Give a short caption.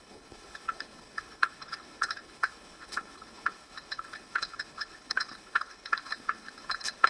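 Ratchet wrench clicking in quick runs of small sharp ticks, with short pauses between strokes, as a bolt is unscrewed from an outboard motor's midsection.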